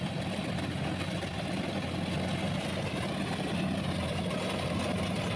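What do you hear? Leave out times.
Kubota rice combine harvester's diesel engine running steadily with a low hum while it cuts rice.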